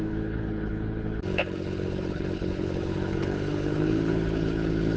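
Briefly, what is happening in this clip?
Japanese kei mini truck's small 660cc three-cylinder engine idling steadily, heard from inside the cab.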